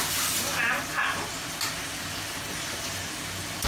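Roast duck fat sizzling in a hot roasting pan just taken from the oven, with a few light clinks and one loud knock near the end.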